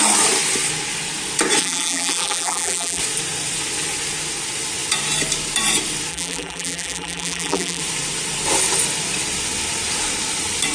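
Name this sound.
frying chicken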